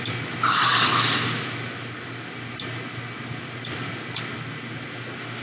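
A handful of sharp computer-mouse clicks, spaced irregularly: a quick double click just after the start, then single clicks a second or so apart, over a faint steady hum.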